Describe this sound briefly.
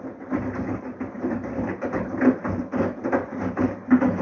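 Samsung WW80CGC04DAELE front-loading washing machine tumbling a wash load in its colours 40°C cycle: water sloshing and wet laundry splashing and dropping in the drum in an irregular churn, over a steady low hum.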